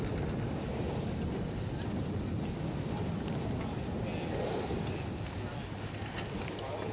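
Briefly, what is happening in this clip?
Busy chairlift loading area: a high-speed detachable chairlift running.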